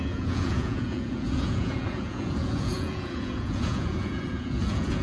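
Double-stack intermodal well cars of a freight train rolling steadily through a grade crossing: a loud, continuous rumble of wheels on rail, with a faint clack about once a second.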